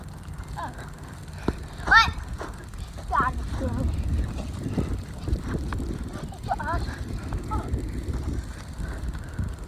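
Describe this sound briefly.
Children's voices calling and shouting out now and then in short, high-pitched bursts, with quiet stretches between.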